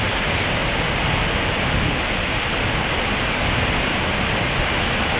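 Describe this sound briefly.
Steady rushing of a large waterfall: falling water makes an even, unbroken hiss with a deep rumble underneath.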